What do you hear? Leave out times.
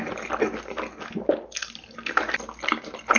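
Close-miked slurping of noodles in thick black bean sauce, with wet chewing, in repeated bursts broken by short pauses.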